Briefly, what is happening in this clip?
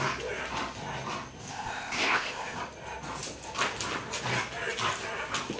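Alaskan Malamute vocalizing during rough play, with many short sharp clicks and scuffs.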